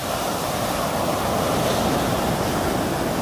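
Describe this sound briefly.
Sea waves breaking and washing up a sandy beach.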